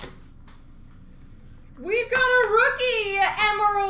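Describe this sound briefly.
Hockey card pack wrappers being torn open and crinkled by hand, in scattered short rustles.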